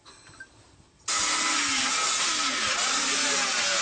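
A loud, harsh mechanical noise, like a small motor running, starts suddenly about a second in and holds steady, its pitch wavering up and down.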